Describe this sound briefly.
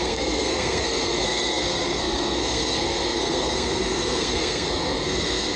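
Boeing 787-8 Dreamliner's Rolls-Royce Trent 1000 jet engines running at taxi power as the airliner taxis close by. A steady engine whine slowly falls in pitch over a constant jet rush.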